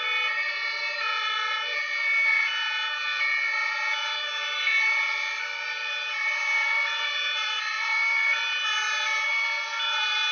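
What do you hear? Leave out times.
Two-tone sirens of an approaching convoy of German fire engines, several horns alternating between their two pitches out of step with one another and growing steadily louder as the vehicles near.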